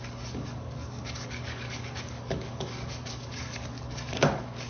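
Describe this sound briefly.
A toothbrush scrubbing the inside of a soapy metal shower drain, the bristles scratching and rubbing in uneven strokes, over a steady low hum.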